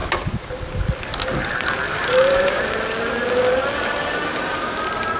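A few sharp clicks as the e-bike sets off, then the whine of its electric drive motor, rising slowly and steadily in pitch as the bike accelerates.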